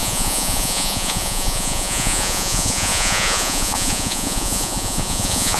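Open wood campfire burning with a steady hiss and rush, with a couple of sharp crackling pops about three and a half and five and a half seconds in.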